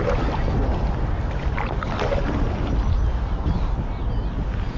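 Kayak paddling: paddle blades dipping and water washing along the hull of an inflatable drop-stitch tandem kayak, with a steady low rumble of wind on the microphone. A couple of sharper splashes come about two seconds in.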